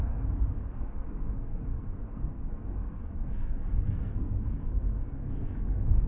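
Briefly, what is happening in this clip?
Steady low road rumble heard inside a car's cabin at highway speed: tyre and engine noise of the car driving.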